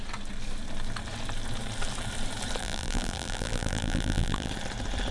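Curry sauce of onions, curry paste and reduced white wine sizzling in a stainless steel saucepan, with cream being poured in from a carton partway through.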